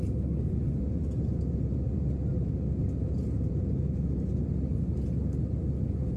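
Steady low rumble of an Airbus A320's engines and airflow heard inside the passenger cabin during the climb after takeoff.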